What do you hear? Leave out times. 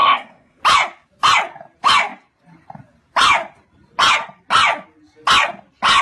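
Pit bull puppy barking in short, high yaps: nine in quick succession, with a brief pause after the fourth.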